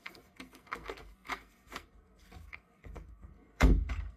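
A run of irregular knocks and taps, about two a second, with one loud, heavy thump about three and a half seconds in.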